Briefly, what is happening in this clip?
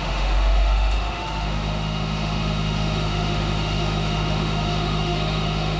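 Ford Cargo dump truck's diesel engine idling.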